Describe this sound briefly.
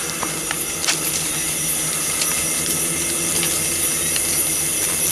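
Steady buzzing hiss of a swarm of beetles flying around and feeding in a mango tree at night, over the steady trilling of night insects.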